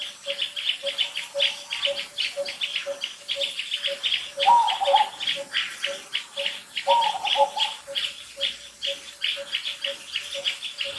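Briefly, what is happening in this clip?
Birds and insects.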